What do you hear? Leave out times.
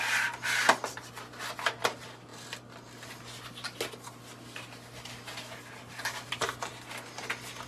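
Makeup products and their packaging being handled.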